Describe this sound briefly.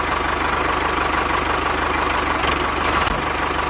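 Tractor engine running steadily, with a low even beat and a few sharp clicks.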